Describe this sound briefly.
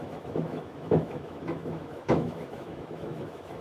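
A cloth rubbing and scrubbing over the plastic front panel and grille of a split AC indoor unit, with irregular knocks and clatters of the plastic as it is handled.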